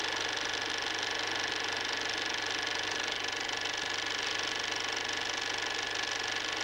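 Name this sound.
machine noise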